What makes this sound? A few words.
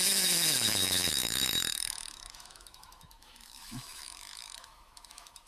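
fishing reel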